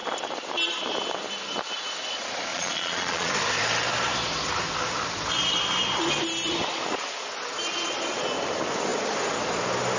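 City road traffic: cars and trucks moving past, heard from a moving bicycle, growing louder from about two and a half seconds in. Short high horn toots come a few times.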